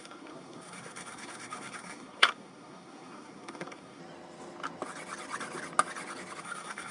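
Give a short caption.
Hands rubbing, stretching and sliding starch-dusted rolled-out dough sheets over a wooden board: a continuous scratchy rustle with scattered sharp taps and clicks.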